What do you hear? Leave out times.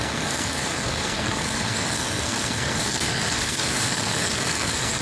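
MAG welding arc on cast iron at 280 A, giving a loud, steady crackling hiss.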